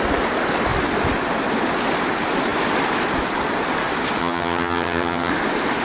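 River water rushing and churning over a shallow rocky rapid: a steady, even white-water rush.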